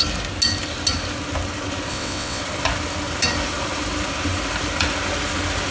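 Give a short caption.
Marinated red tilapia pieces sizzling in hot oil in a stainless steel pot while being stir-fried with wooden chopsticks, which tap and scrape against the pot.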